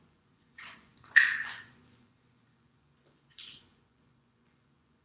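A few short, soft scuffing or breathing sounds from a person moving at a whiteboard, the loudest about one and a half seconds in, and a brief faint high squeak near the end, over a faint steady low hum.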